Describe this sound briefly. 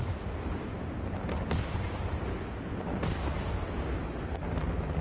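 Daytime fireworks barrage: a dense, continuous rumble and crackle of many bursts.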